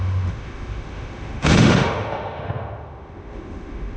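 A single shotgun shot about one and a half seconds in, from a Beretta A400 Xtreme Plus semi-auto 12-gauge firing a BOSS Warchief copper-plated bismuth #4 load. The report rings out and dies away over about a second.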